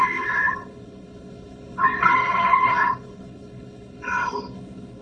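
Kitten meowing three times in high-pitched calls: one ending just under a second in, a longer one about two seconds in, and a short one a little past four seconds.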